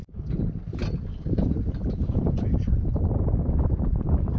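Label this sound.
fishing reel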